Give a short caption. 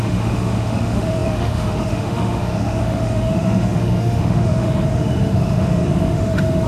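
Cabin noise of a Boeing 777-300ER jet airliner moving on the ground before takeoff: a steady low rumble from the engines and rolling gear.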